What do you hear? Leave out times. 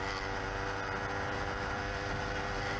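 YD100 two-stroke motorized-bicycle engine with a window piston running at a steady speed.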